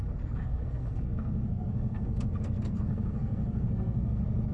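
Semi truck's diesel engine running at low speed, heard from inside the cab: a steady low rumble that slowly grows louder, with a few faint clicks about two and a half seconds in.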